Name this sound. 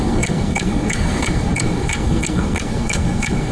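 clock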